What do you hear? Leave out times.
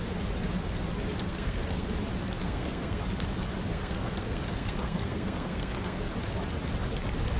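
Steady rain: an even hiss with fine scattered drop ticks, unchanging throughout.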